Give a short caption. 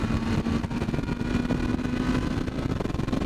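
Motorcycle engine running at highway speed under a steady rush of wind and road noise.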